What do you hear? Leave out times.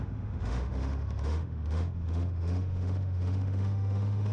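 Pro Stock pulling tractor's turbo-diesel engine: a run of sharp, evenly spaced pulses that come quicker and quicker.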